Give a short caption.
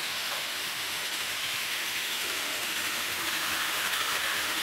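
HO-scale Lima D342 model diesel locomotive pulling its train of passenger cars around the track.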